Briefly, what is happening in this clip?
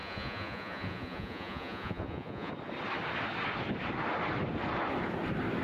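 Turbofan engines of a twin-engine business jet at takeoff power as it lifts off.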